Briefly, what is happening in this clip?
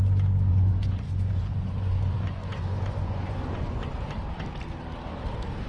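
Road traffic.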